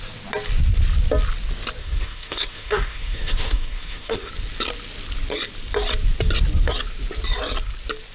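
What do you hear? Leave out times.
Cashew nuts and raisins frying in hot ghee with a steady sizzle, stirred in the pan with frequent sharp clicks and scrapes.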